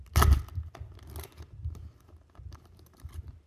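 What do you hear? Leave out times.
A trading-card pack's wrapper being torn open.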